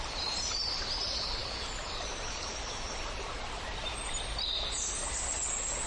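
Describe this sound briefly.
Small birds chirping and calling intermittently over a steady background hiss.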